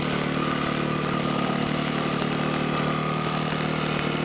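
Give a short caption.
Dirt bike engine running steadily at low revs while climbing a rocky trail.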